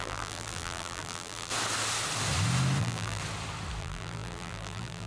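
Y62 Nissan Patrol's V8 engine revving as the 4WD ploughs through a muddy water hole, with a loud rush and splash of muddy water over the first three seconds. The engine revs up and back down about two and a half seconds in.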